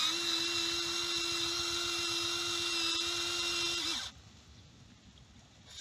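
Electric motor and gears of a Huina toy RC excavator whining steadily at one pitch as the boom raises a bucket of dirt. The whine cuts off about four seconds in.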